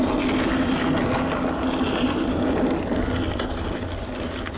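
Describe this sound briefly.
Mountain bike riding along a dirt singletrack: tyres rolling over the trail and the bike rattling over bumps, with a steady low hum under it.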